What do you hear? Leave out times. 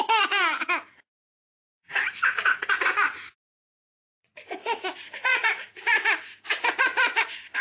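High-pitched laughter in four bursts of quick repeated ha-ha pulses, separated by silent gaps.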